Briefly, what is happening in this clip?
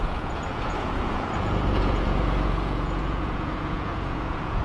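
Cars accelerating past, engines revving.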